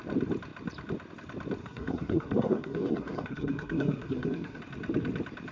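Single-cylinder diesel engine of a two-wheel walking tractor running under load with a fast, even firing beat as it drives its trailer through deep mud.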